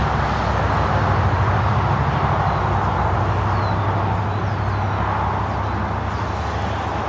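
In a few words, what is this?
car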